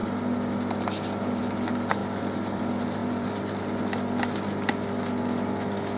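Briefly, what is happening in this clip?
Storz & Bickel Volcano vaporizer's air pump running with a steady hum and airy hiss as it blows into a plastic oven roasting bag, which rustles as it fills.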